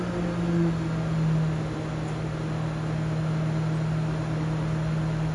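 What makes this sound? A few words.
motorcycle engine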